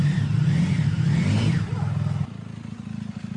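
Sport motorcycle engine running loudly with a rapid, even firing pulse, dropping to a quieter steady run about two seconds in.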